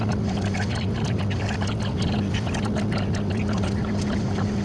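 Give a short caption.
Steady low hum under faint room noise.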